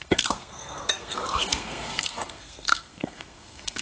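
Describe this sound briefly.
Close-miked wet mouth sounds of a tongue licking creamy mango quark from inside a glass dessert coupe: many sharp wet clicks and lip smacks.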